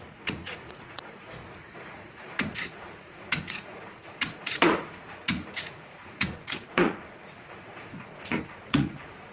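Kitchen knife chopping a raw cassava root into chunks on a stainless steel drainboard. The knocks come irregularly, a dozen or so, some with a dull thud as the blade goes through the tough root and meets the steel.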